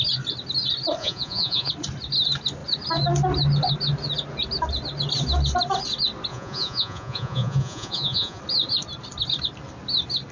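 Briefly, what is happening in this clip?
Chicks peeping continually in quick, high chirps beside their mother hen, with the hen's low clucks now and then. Faint throughout, with a few sharp clicks.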